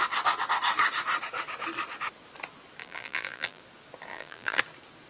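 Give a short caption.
Close-up paper-crafting sounds: sticker paper rustling and crackling as it is handled with tweezers, two stretches of steady rubbing as stickers are smoothed onto a paper journal page, and scattered light clicks.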